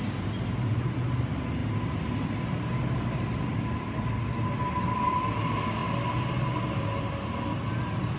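Sydney Trains Waratah (A set) double-deck electric train pulling out along the platform. A steady low rumble of the carriages runs under a whine that swells to its loudest about halfway through and then fades a little.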